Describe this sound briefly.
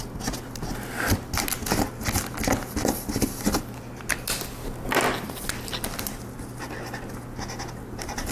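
Felt-tip markers drawing short strokes on a cardboard box: light scratching, with scattered small clicks and taps.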